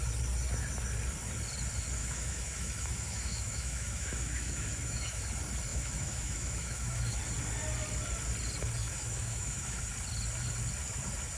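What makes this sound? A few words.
insects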